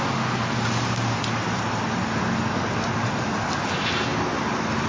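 Steady low hum of a running vehicle engine over road traffic noise, with a few faint ticks about a second in.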